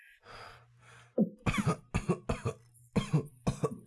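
A person coughing in a fit of short, harsh coughs in quick succession, starting about one and a half seconds in.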